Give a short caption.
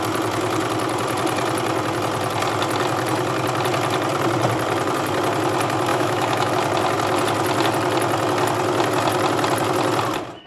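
Electric domestic sewing machine stitching a hem around a cotton pajama leg on its free arm.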